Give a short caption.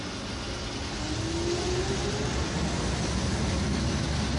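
Keihan commuter train pulling out of the station.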